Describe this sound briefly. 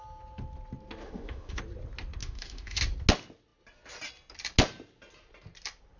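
Gunshots on a cowboy action shooting stage, each hit answered by a steel target ringing.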